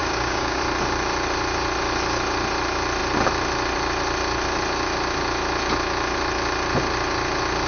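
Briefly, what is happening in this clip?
Electric fan running close to the microphone with a steady hum, with a few light clicks and knocks of tools and parts being handled on a wooden workbench.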